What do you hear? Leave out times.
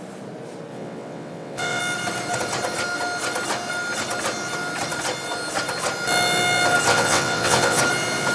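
Hydraulic forging press running with a steady whine while it squeezes a glowing layered steel billet, with crackling ticks from the hot steel.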